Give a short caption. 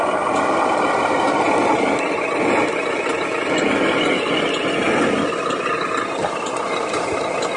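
1/14-scale radio-controlled Mercedes-Benz 2638 log truck driving slowly, giving a steady mechanical running sound with rattling.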